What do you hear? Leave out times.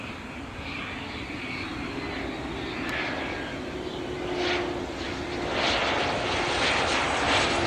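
Cessna 680A Citation Latitude business jet's twin turbofans passing on arrival.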